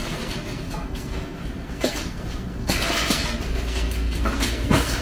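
City street ambience: a steady low rumble of traffic under a noisy hiss that grows louder about halfway through, with a few short knocks.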